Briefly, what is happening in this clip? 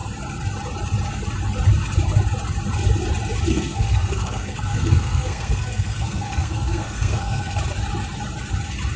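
Steady road noise inside a moving car: a low rumble of engine and tyres with no sharp events.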